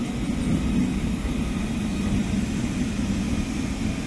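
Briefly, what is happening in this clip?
Indian Railways passenger coaches rolling past at close range: a steady rumble of the wheels on the rails.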